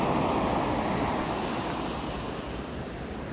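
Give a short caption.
Small surf breaking and washing up a sandy beach.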